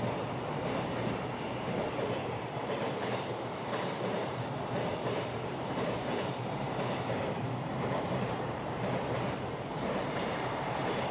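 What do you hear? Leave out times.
Freight train of container flatcars approaching and passing at speed.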